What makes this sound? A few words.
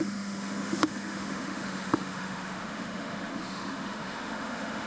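tractor engine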